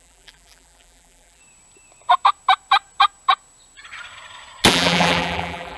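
A turkey calls a quick run of about seven yelping notes. About a second later a single shotgun shot goes off, the loudest sound, echoing and dying away over about a second and a half.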